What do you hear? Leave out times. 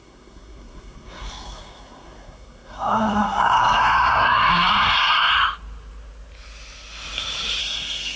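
A man's shout, the film's killing shout: a faint breathy rasp.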